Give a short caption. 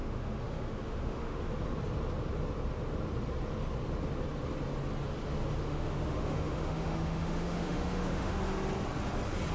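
In-cabin sound of a 2007 VW GTI's turbocharged 2.0-litre four-cylinder being driven hard on track, under road and wind noise.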